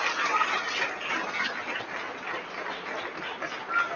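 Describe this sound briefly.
Crowd applauding and cheering.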